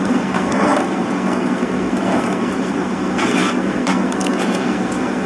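Light clicks and rustles of 3D-printed wireframe puzzle pieces being handled and fitted together, with two sharp clicks about three and four seconds in, over a steady low hum.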